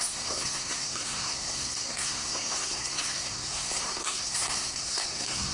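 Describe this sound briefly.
Hands mixing raw chicken pieces with spice powder in a steel bowl, with scattered wet clicks and knocks, over a steady high chirring of crickets.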